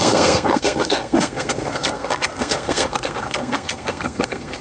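A person eating rice with chopsticks from a ceramic bowl: a short shovelling noise at the start, then close chewing with many small clicks and smacks.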